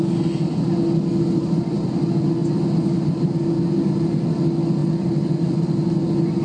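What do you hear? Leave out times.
Airbus A320 cabin noise while taxiing: a steady low drone from the engines at idle, with a constant hum and no change in level.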